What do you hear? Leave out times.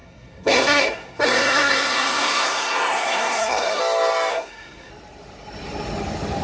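Diesel locomotive air horn on a Union Pacific EMD SD70AH sounding for a grade crossing: a long blast, a short one and a long one.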